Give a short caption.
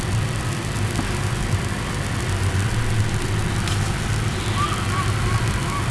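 Low, steady background rumble.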